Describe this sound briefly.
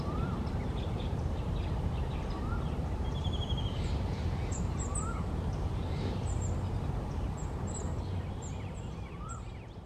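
Outdoor pond ambience.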